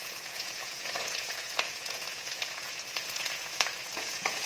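Chopped onions sizzling in hot sesame oil in a stainless-steel kadai, stirred with a wooden spoon, with a few sharp clicks through the steady hiss.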